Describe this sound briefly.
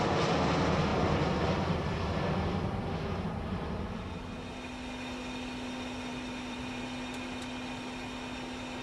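Boeing 717 taking off, heard from the cockpit.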